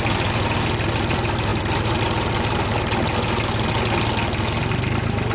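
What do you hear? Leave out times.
Compact diesel farm tractor engine running as the tractor is driven.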